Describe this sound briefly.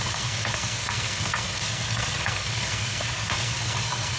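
Sliced mushrooms and onion sizzling in a stainless steel frying pan while a wooden spoon stirs them, knocking and scraping against the pan now and then. A steady low hum runs underneath.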